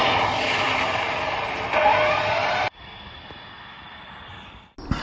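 Dual-motor Arrma speed-run RC car under power: a steady electric whine and rush with a high thin whine above it, which rises about one and a half seconds in. It cuts off abruptly about two and a half seconds in, leaving a faint hiss, then a single knock near the end.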